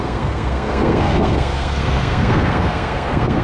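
Wind rumbling steadily on a handheld action camera's microphone outdoors, with indistinct voices of people nearby about a second in.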